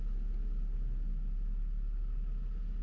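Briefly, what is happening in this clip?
Street traffic: cars running past with a steady low rumble.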